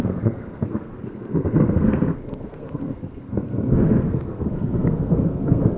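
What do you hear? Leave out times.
Thunder: a long, deep rolling rumble that surges in several waves, with rain falling.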